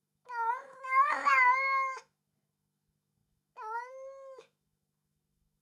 Sound effects > Animals
Cat meow early evening.
A young female cat meowing to be let out early evening.
female, meowing, cat, meow, feline, purr, purring